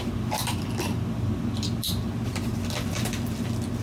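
A plastic shipping mailer being handled and picked at by hand, giving a few light rustles and small clicks, the sharpest about two seconds in, over a low steady hum.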